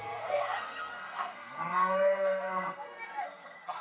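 A human voice drawn out into one long call of about a second, starting a little under two seconds in, pitched and arching slightly up and then down, like a mock moo. Shorter bits of voice come before it.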